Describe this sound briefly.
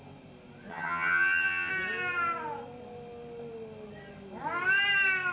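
Two orange tabby cats yowling at each other in an angry standoff.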